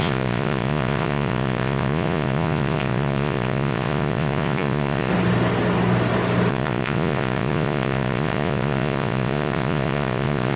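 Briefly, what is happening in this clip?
Steady low hum of a rolled-ice-cream machine's refrigeration unit under the steel cold plate.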